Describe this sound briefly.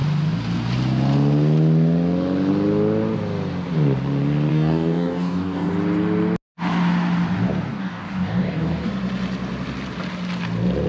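Cars' engines accelerating away one after another.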